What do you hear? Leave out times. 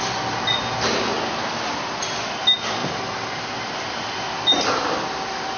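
Lely Juno robotic feed pusher's electric drive whirring steadily as it creeps along the feed alley, over a steady mechanical hum.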